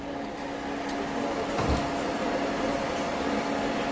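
Steady hum of the air conditioning and ventilation inside a Keikyu 1500-series commuter train car, with a constant low tone and one soft knock about two seconds in.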